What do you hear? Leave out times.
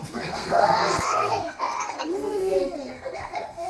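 Young children laughing hard, a long run of high-pitched laughs.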